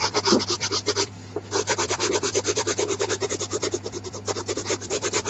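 Pastel pencil rubbing on velour pastel paper in rapid short back-and-forth strokes, with a brief pause about a second in.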